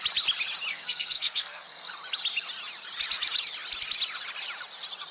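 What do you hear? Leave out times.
A flock of lesser whistling ducks calling.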